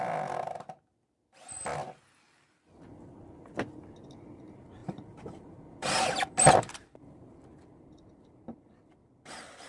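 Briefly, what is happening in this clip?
Cordless drill driving self-drilling screws into a board in five short runs of the motor, with small handling clicks between them.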